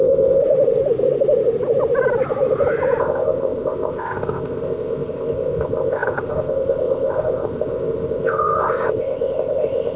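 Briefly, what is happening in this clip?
Black grouse cocks lekking: an unbroken bubbling rookoo chorus from several displaying males.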